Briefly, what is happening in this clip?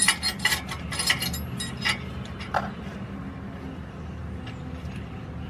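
Socket and ratchet tightening the nut of an exhaust pipe clamp.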